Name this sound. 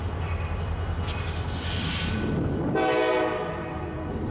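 diesel locomotive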